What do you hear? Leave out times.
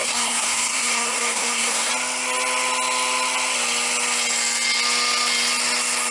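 A swing-blade portable sawmill cutting a log: its small engine runs at a steady high speed under load, with the circular blade hissing through the wood.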